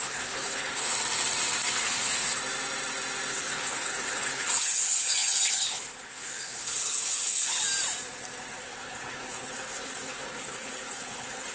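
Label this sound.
chain saw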